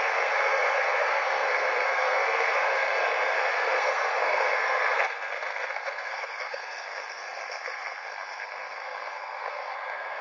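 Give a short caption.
Analog radio receiver hissing with static between stations as the dial is turned. The hiss drops and returns several times, with brief faint whistles along the way.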